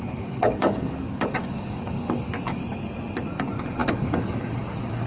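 Sharp, irregularly spaced clicks, a few a second, from a hand tool tightening the screws that hold a handle to the top frame of a flip-up UTV windshield.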